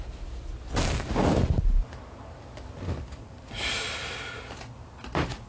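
Clothes and towels rustling as they are rummaged through in a cupboard, with a softer breathy hiss after it and two short knocks near the end.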